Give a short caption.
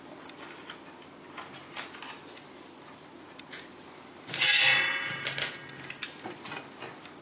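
Light clicks and rustles of fingers handling thin wire and a small plastic connector.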